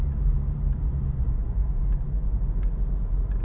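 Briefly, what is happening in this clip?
Car interior noise while driving: a steady low rumble of engine and tyres, with the engine's hum shifting in pitch and fading in and out a few times as speed changes.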